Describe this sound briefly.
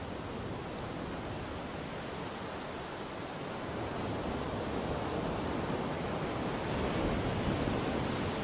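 Ocean surf rushing steadily.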